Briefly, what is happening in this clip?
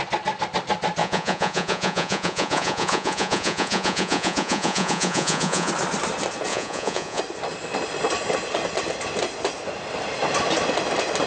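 C12-class steam tank locomotive (C12 66) running with its train.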